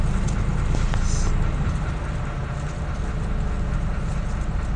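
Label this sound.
bus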